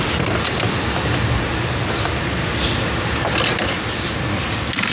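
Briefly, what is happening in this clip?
A handful of sharp plastic clicks and taps as hands work the glove-box opening and its retaining tabs in a 2021 Toyota HiAce dashboard, over a steady background hum.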